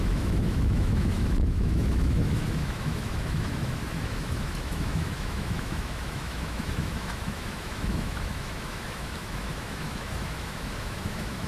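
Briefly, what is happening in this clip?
Thunderstorm.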